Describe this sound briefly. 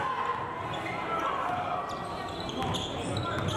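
A basketball being dribbled on a hardwood gym floor, the bounces echoing in a large hall, with indistinct voices throughout.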